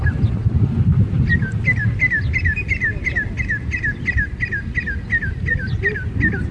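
A bird calling in a rapid series of short, downward-sliding chirps, about three a second, starting about one and a half seconds in, over a low steady noise.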